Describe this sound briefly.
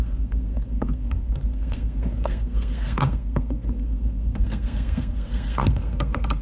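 Screwdriver turning a dishwasher's threaded leveling foot to raise that side: scattered small scrapes and clicks over a steady low hum.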